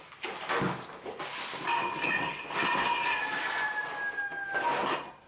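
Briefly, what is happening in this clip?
Cardboard packaging rustling and scraping with a few knocks.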